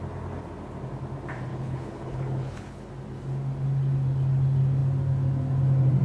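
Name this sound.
hum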